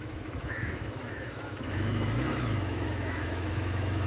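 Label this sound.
motorcycle engine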